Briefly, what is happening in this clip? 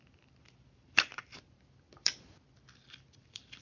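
Blue slime being pulled from a plastic bottle-shaped container and stretched by hand.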